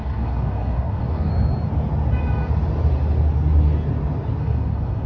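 Steady low rumble of motor traffic, vehicle engines running, swelling about three to four seconds in, with a short high pitched tone like a horn toot about two and a half seconds in.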